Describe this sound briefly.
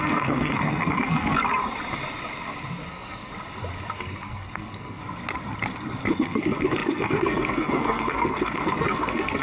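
Scuba diver breathing through a regulator underwater.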